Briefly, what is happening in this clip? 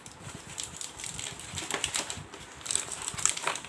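A cardboard box being opened and unpacked by hand: flaps and a cardboard insert rustling and scraping, a plastic bag crinkling, and irregular clicks and knocks as a small frying pan and its parts are lifted out and set down.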